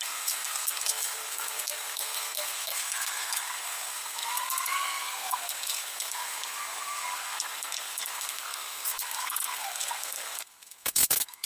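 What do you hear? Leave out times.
Irregular sharp clinks and clicks of hand tools against metal engine parts as connecting-rod caps and bolts are fitted to the crankshaft of a Mazda BP engine block.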